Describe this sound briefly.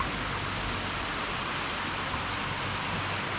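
Steady rushing of a cascading mountain creek and waterfall.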